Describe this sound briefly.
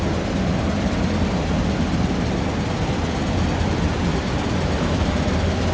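Steady low hum of a large greenhouse ventilation fan running, with no change in pitch.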